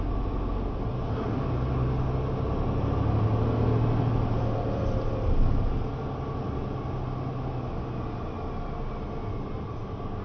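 Diesel engine of a Mercedes-Benz Citaro C2 G articulated bus running under load, a steady low drone that swells and then drops back a little over halfway through.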